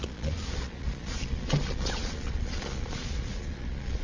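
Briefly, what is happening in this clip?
A low steady hum, with a few faint clicks and rustles scattered through it.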